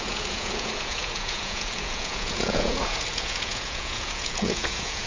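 Shrimp stir-fry sizzling on a hot Blackstone flat-top griddle, a steady crackling hiss. Near the end the stainless steel basting dome is lifted and clanks against the steel, ringing briefly.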